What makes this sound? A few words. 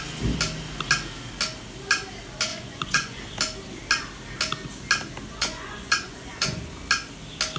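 relay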